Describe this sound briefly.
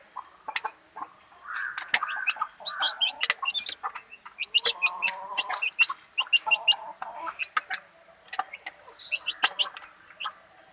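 Young chickens giving soft, repeated clucks while they feed, with many quick sharp taps of beaks pecking grain from a plastic feeder tray.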